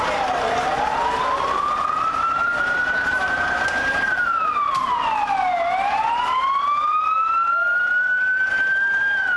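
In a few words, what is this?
siren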